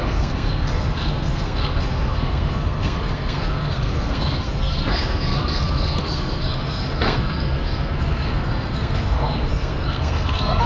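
Outdoor park ambience: a steady low city rumble under a fast, even run of short high-pitched chirps, about three a second, with a brief louder chattering sound near the end.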